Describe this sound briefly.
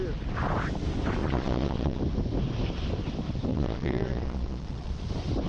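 Wind rushing over an action camera's microphone as a snowboard runs fast downhill, mixed with the steady hiss and scrape of the board's base and edges on packed snow.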